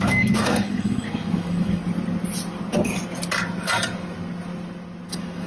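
Onida oven humming steadily while its glass door is opened and a metal baking tray is slid inside, with several clanks and scrapes of metal against metal. The hum fades out near the end.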